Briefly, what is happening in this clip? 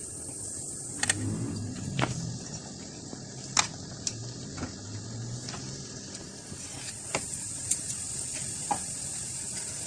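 Gram-flour and lentil batter fritters deep-frying in hot oil in a karahi: a steady sizzle, with sharp clicks here and there.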